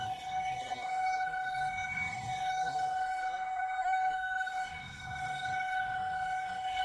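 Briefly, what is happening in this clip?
Federal Signal 2001-SRN outdoor warning siren sounding a steady tone during a routine monthly test.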